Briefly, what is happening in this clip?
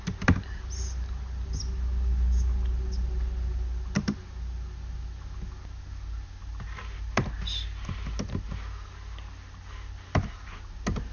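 Typing on a computer keyboard: a long run of irregular key clicks, with a low rumble underneath.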